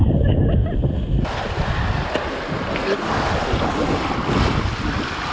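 Strong wind buffeting the microphone and water rushing and splashing along the hull of a Sunfish sailing dinghy moving fast in high wind. About a second in, the hiss of spray and wash becomes much stronger.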